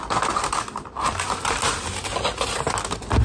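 Paper rustling and crinkling as a card-mailer envelope is opened and the folded letters inside are handled, with scattered small clicks. A dull thump about three seconds in is the loudest sound.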